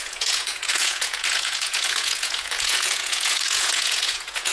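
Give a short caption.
Marbles rolling and clattering through a plastic marble run's tubes and tracks: a dense, continuous stream of small clicks and rattles.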